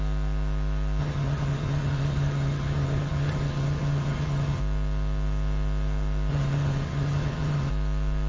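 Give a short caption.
Steady electrical mains hum with its stack of overtones, with a few faint clicks or knocks.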